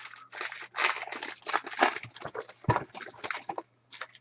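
Foil trading-card pack wrapper crinkling and crackling as it is handled and torn open, with a sharper crack about three seconds in. It stops just before the end.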